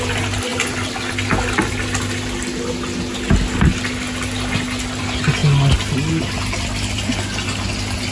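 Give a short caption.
Water running and splashing steadily into a fish pond, with a low steady hum underneath and a few sharp knocks.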